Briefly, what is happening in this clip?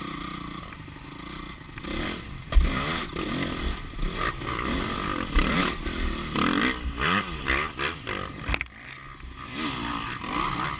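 Enduro dirt bike engine heard close up from the bike itself, revving up and down constantly as the throttle works over rough ground, with chassis rattle. A few sharp knocks from the bike hitting bumps.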